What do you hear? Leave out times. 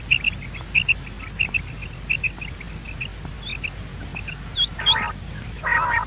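Game bird calling.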